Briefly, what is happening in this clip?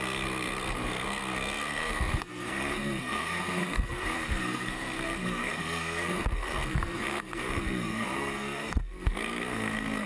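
Yamaha sport quad's single-cylinder four-stroke engine heard onboard at racing speed, revving up and dropping back again and again through shifts and corners. Wind rushes over the microphone, and there are several sharp thumps as the quad hits bumps.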